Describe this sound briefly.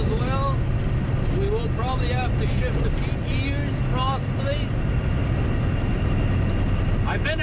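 Semi truck's diesel engine pulling hard up a hill, a steady low drone heard from inside the cab. A voice carries on over it at intervals.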